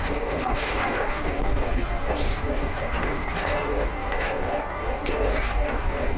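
Small plastic dropper bottles being pushed back into a styrofoam tray in a cardboard box: scattered light taps, clicks and scrapes over a steady low hum.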